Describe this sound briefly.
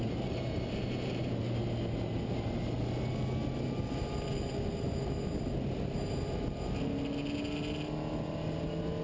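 Skip Barber open-wheel Formula race car's engine running hard, heard from an onboard camera on the open-cockpit car. Its pitch climbs slowly and drops back several times as it shifts and brakes for corners, over a steady rush of wind and road noise.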